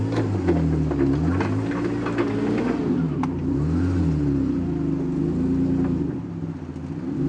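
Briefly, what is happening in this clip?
Hyster forklift engine running steadily.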